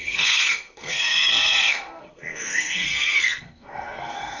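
A pig squealing four times, each squeal about half a second to a second long and rising then falling in pitch.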